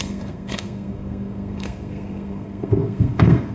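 A knife scoring proofed bread dough on a parchment-lined metal baking tray: a few light clicks, then a couple of dull knocks about two and a half seconds in as the knife and tray are handled. A steady low hum runs underneath.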